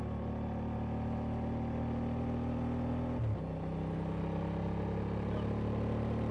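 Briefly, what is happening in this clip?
Honda Transalp XL750's 755 cc parallel-twin engine under way.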